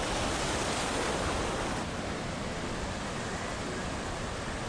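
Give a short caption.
Gulf surf breaking and washing up the beach, a steady rushing wash that swells louder a couple of times as waves come in.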